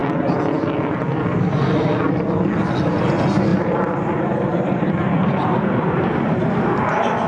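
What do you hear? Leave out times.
Dassault Rafale's twin Snecma M88 jet engines, in afterburner, running loud and steady during display manoeuvres.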